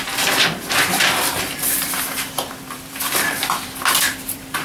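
Handling noises in a small office: scattered short clicks and knocks with rustling, as a paper sign is pinned to a noticeboard, over a faint steady hum.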